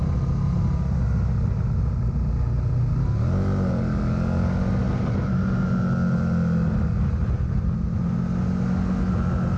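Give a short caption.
Twin-cylinder motorcycle engine running at track speed, heard from an onboard camera with wind rushing over it. The engine note sags as the bike slows.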